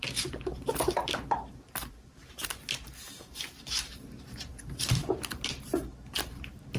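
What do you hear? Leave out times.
Serama bantam roosters pecking at napa cabbage, their beaks snapping at and tearing the crisp leaves in irregular sharp clicks and crunches, sometimes several in quick succession.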